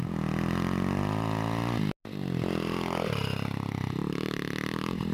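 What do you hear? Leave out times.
Pit bike engine revving as the bike is ridden, its pitch climbing and dropping over and over with the throttle and gear changes.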